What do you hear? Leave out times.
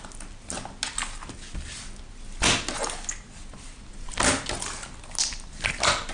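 Hands squeezing and pressing clear slime, which gives a run of irregular crackles and pops.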